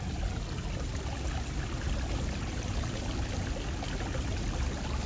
Sound effects > Natural elements and explosions
Nescopeck State Park
Stream, Water, Field-Recording